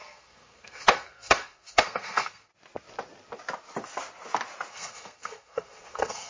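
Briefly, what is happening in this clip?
A rubber mallet knocking on a wooden panel board, a string of sharp, irregular knocks to loosen the stapled board.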